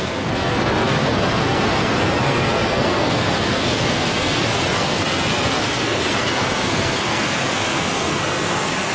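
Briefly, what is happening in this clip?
Water cascading over bedrock in a forest stream.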